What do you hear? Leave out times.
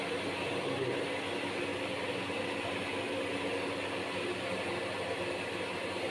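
Reverse-osmosis water system's media-filter tank running in backwash: a steady rush of water through the tank and pipes, with a constant hum alongside.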